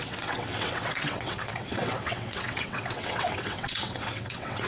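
Two people chewing mouthfuls of food with their mouths close to the microphone, giving many small, irregular smacks and clicks.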